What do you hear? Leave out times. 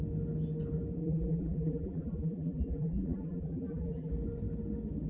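Tram running at a steady speed, heard from inside the car: a continuous low rumble with a steady, even-pitched hum over it.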